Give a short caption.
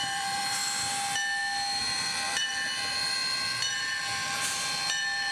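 1913 0-4-0 steam locomotive hissing steadily as it stands under steam.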